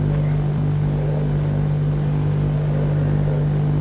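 Steady low electrical hum holding one unchanging pitch, with a hiss underneath.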